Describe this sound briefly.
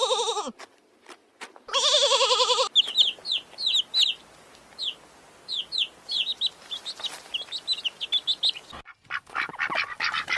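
Mallard ducklings peeping in quick runs of high calls.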